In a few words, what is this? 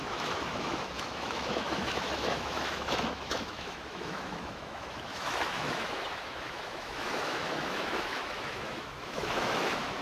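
waves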